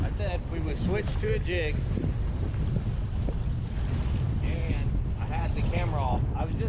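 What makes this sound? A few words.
wind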